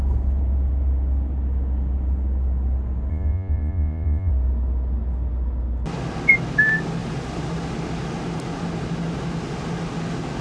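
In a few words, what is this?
taxi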